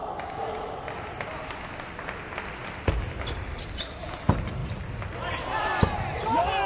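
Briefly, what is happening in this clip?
Table tennis balls clicking off tables and bats, many sharp irregular knocks echoing in a large hall.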